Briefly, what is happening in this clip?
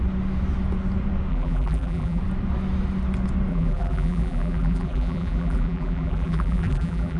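Interior noise of a moving passenger train.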